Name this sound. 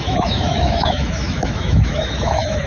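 phone handling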